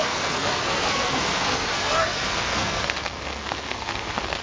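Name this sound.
rain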